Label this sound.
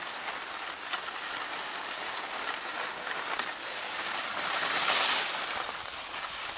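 skis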